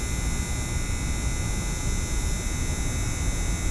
bicycle-parking area2
愛知 豊田 noize
18 July 2010